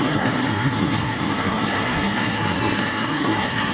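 The two Pratt & Whitney PW4056 turbofan engines of a Boeing 767-300ER running at taxi power. It is a steady rushing jet noise with a thin high whine and a low hum that comes and goes.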